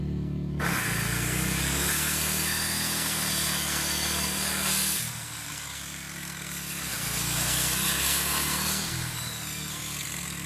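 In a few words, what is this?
circular saw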